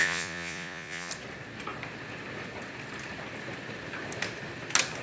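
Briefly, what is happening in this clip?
Hail and rain pelting the house and wooden deck: many sharp ticks over a steady rush of wind and rain.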